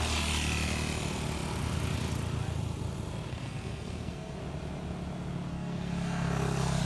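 Road traffic going by close: the engines of a small truck and motorcycles, with a rush of noise as vehicles pass just after the start and again near the end. A steady engine drone builds over the last couple of seconds.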